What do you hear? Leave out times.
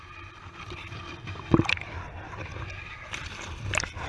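Reed canary grass scraping and rustling against a camera housing as it is pushed down through the clogged channel into the water, with sloshing and a few sharp knocks.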